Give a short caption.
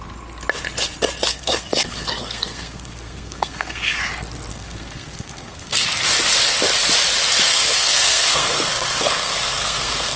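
Chillies and garlic frying in hot oil in a wok.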